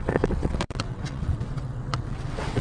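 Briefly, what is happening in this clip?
Light metallic clicks and clinks of hand tools and parts on a manual gear lever assembly being bolted back together, with a steady low rumble underneath.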